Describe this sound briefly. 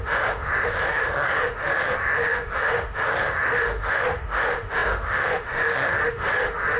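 Dense chorus of tropical frogs calling together.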